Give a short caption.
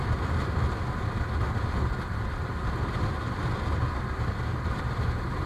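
Yamaha motorcycle engine running steadily while riding at a cruise, mixed with road and wind noise.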